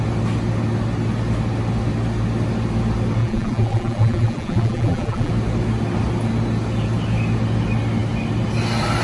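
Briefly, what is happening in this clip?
Steady electrical hum of a stopped JR 209 series electric train's onboard equipment, with low even tones.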